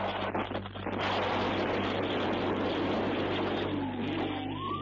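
Police cruiser crashing, heard from inside its back seat: a loud rushing noise full of knocks and rattles over a steady low hum. Near the end a rising tone comes in and holds.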